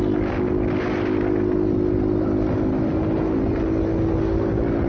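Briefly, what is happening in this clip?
Bajaj Pulsar 200NS single-cylinder engine running at a steady cruising speed, heard from the saddle with wind rushing over the microphone.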